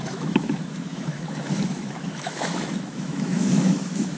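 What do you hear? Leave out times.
Water lapping around a small boat with wind buffeting the microphone, and a few light knocks.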